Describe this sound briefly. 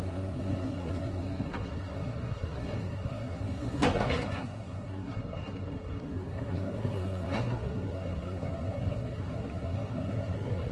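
Hyundai crawler excavator's diesel engine and hydraulics running steadily under load as the bucket digs into a hillside.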